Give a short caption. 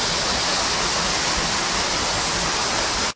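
Steady rush of water from a small waterfall and a mountain stream running among boulders.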